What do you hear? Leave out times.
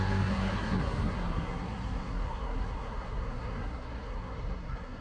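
Container freight train passing at speed.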